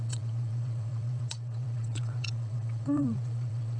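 Wet mouth clicks and smacks from sucking on a hard lollipop, scattered through, with a short falling 'mm'-like vocal sound about three seconds in, over a steady low hum.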